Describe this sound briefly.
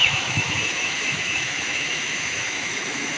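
Forest ambience: a steady, high-pitched insect drone.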